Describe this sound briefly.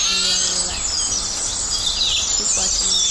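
A dense chorus of songbirds chirping and trilling without a break.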